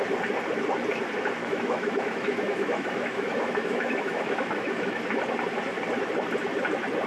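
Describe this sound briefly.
Air-driven aquarium sponge filters bubbling steadily, air rising through the uplift tubes and breaking at the water surface.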